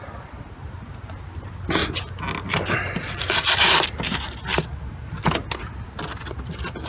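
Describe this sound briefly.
Tape being peeled off the window frame around a window air conditioner.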